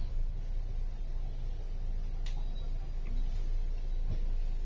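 Steady low rumble of a moving bus's engine and road noise heard from inside the cabin, with a short sharp click about two and a half seconds in.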